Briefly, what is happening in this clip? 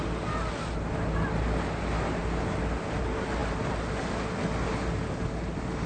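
Bow wave of a moving boat rushing and splashing along the hull, over the steady hum of the boat's engine, with wind buffeting the microphone.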